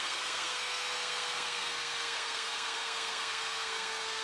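Craftsman corded drill running steadily as it bores through a Beadlock doweling jig into wood, its motor whine dropping a little in pitch about two seconds in.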